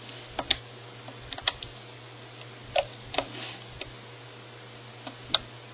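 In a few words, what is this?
loom hook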